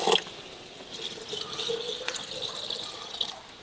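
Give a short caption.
Water poured from enamel jugs into a large metal pot of empty glass jars, in several long pours with short breaks.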